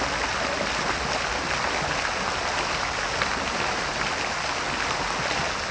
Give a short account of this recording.
Fontanna Museum Techniki w Palac Kultury i Nauki, Warszawa